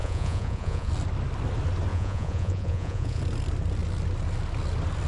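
Charter fishing boat's engines running with a steady low rumble.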